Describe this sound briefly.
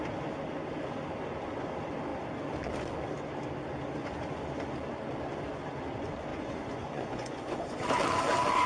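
Steady road and engine noise of a car driving.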